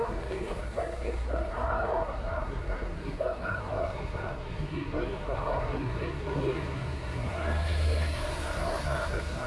Xinsheng N. Rd, Taipei City - Pudu
Traditional Ceremony, Daoshi, Read singing the name of the household, Sony PCM D50 + Soundman OKM II